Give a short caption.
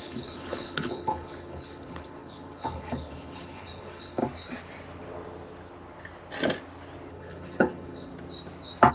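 Irregular metallic knocks and clinks from working under the cast-iron bed of a Victorian radial arm drill, a gear being worked up into the bed's bore from below.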